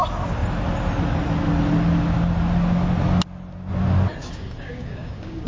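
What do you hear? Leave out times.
Road traffic: car engines running steadily as vehicles pass, with two short rising calls from a person's voice.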